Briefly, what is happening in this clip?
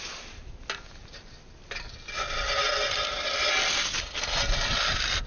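Scraping on ice in five noisy bursts.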